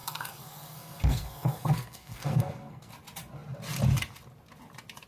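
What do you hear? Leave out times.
Handling sounds of taco assembly: scattered light clicks and taps as shredded cheese is sprinkled from its bag onto a tortilla on a paper plate.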